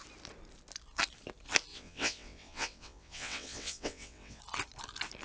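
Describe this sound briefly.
Chewing a mouthful of hagfish skin jelly with seasoned chives: a steady run of short, crisp mouth clicks.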